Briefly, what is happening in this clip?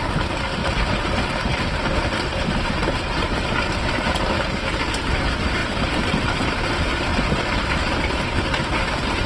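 Hail and rain drumming densely, a rapid patter of many small hits that grows steadily louder.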